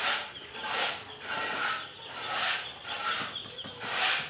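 Repeated hand-tool scraping strokes, roughly one every two-thirds of a second to a second, from building work going on.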